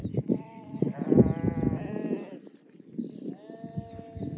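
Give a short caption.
A flock of sheep bleating, many calls overlapping throughout.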